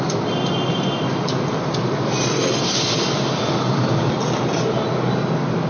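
Steady background noise, with a brief wet splash about two and a half seconds in as egg noodles drop back into a bowl of broth, and a few faint clicks of wooden chopsticks.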